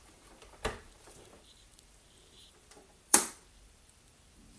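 Two sharp clicks from the controls of a 1960s Panasonic RQ-705 reel-to-reel tape recorder being worked, a light one about a second in and a much louder one a couple of seconds later. No transformer hum or other sound from the machine follows: it fails to power on.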